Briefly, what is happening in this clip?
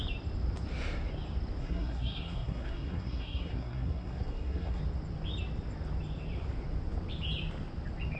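Outdoor nature ambience: insects keep up a steady high trill while birds give short scattered chirps. There are occasional soft footfalls and clicks over a low rumble.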